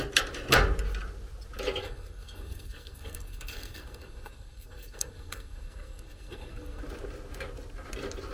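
Hands handling and twisting furnace wiring: rustling and scattered small clicks of the wires, with one louder knock about half a second in. A steady low hum runs underneath.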